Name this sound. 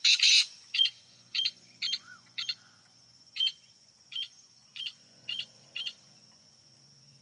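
francolin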